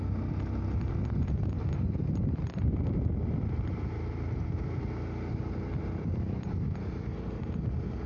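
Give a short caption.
Motorcycle engine running at road speed while riding, mixed with wind and road noise.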